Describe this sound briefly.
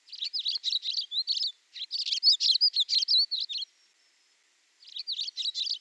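Songbird singing.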